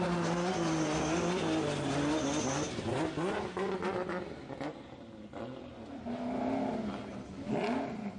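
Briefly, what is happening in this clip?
Race-built drift car engines idling and revving hard, the pitch rising and falling in repeated throttle blips.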